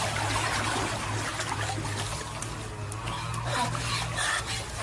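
Pool water splashing and trickling, over a steady low hum, with a short faint squeak about four seconds in.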